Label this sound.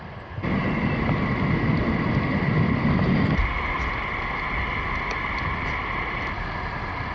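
footsteps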